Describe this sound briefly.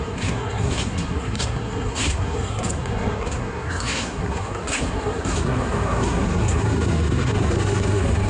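Road traffic passing.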